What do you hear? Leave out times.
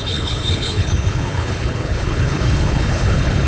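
Street traffic of passing motorbikes, tuk-tuks and cars.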